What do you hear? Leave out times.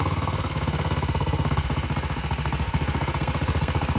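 Cold start of a custom 611cc BSA Gold Star single-cylinder motorcycle engine: it is kicked over with loud knocks that fail to fire.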